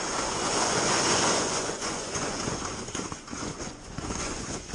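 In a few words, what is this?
skiing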